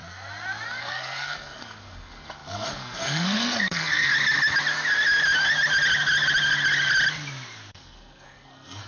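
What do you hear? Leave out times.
A car engine revving up and down as the car is driven hard.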